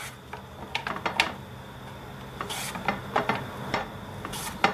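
Potato being sliced thin on a mandoline slicer: the hand guard, spiked into the potato, pushed across the blade in short scraping strokes, about one a second, with a quick cluster of strokes about a second in.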